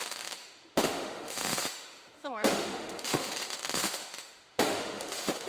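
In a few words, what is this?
firework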